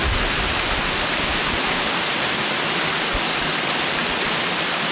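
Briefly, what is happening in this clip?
Kiyomizu Falls, a tall, narrow waterfall, giving a steady, even rush of falling water that slowly grows a little quieter.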